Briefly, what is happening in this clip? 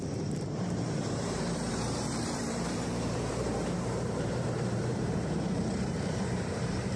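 Motorcycle riding in city traffic: its engine running steadily under a wash of wind and road noise.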